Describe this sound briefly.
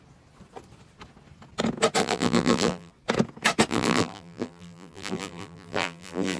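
Cordless impact driver run in short bursts, driving screws that fix metal drawer slides to a plywood drawer and its cabinet.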